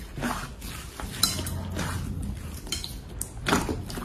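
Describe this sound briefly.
Hands squishing floam slime, its foam beads crackling and clicking. After a short break, a crunchy crust slime is pressed and peeled, its dry crust crackling.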